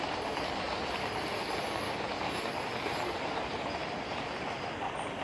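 Hooves of many horses clattering on the road at a trot, with the wheels of horse-drawn field guns rumbling along, a dense continuous clatter.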